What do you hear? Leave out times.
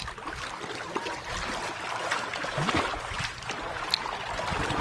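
Lake water lapping and trickling close by, with a few sharp clicks and knocks scattered through it.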